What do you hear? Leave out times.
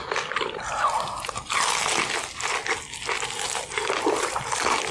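Close-miked eating.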